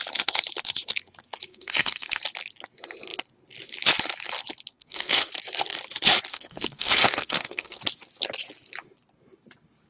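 A baseball card pack's wrapper being torn open and crinkled by hand, in irregular crackling bursts.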